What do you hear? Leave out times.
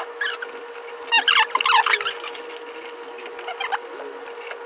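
Kitchen scissors snipping through a leek.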